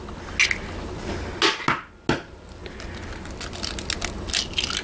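Eggs being cracked on the rim of a glass bowl: a few sharp taps in the first half, then faint crackling ticks as the shell is broken and pulled apart.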